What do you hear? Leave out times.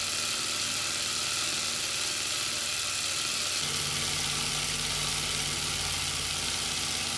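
A click from a bench power supply's switch.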